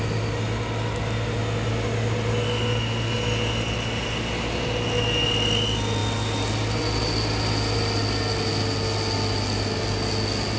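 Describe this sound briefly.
John Deere 2264 combine harvester running: a steady low diesel hum with several high machinery whines from its drives that come and go.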